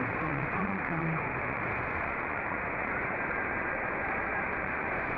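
Shortwave radio reception of a weak pirate broadcast on 6205 kHz in synchronous AM: a faint voice in heavy static that fades out about a second in, leaving steady hiss. Heard through a narrow receiver filter that cuts off all the treble.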